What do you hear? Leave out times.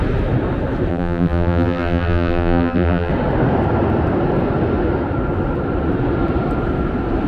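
Aircraft passing overhead.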